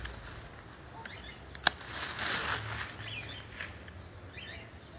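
Pruning shears snip once sharply about one and a half seconds in, cutting a jabuticaba branch, followed by a brief rustle of leaves and twigs. Faint bird chirps sound in the background.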